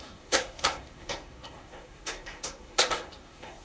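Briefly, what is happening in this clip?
Metal grates and parts of a Camp Chef camp stove clinking and knocking as they are handled and set into the stove's case, in irregular clusters of sharp clicks.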